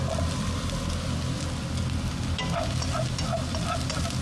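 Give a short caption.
Diced onion and shallots sizzling in oil in a nonstick wok, with wooden chopsticks stirring and scraping them in quick rhythmic strokes.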